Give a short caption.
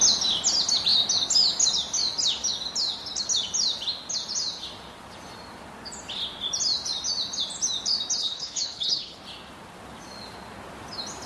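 Ducklings peeping.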